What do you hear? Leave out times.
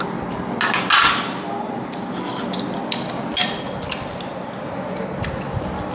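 Spoons and chopsticks clinking and scraping against china bowls and a metal serving tray while people eat, in scattered irregular clinks.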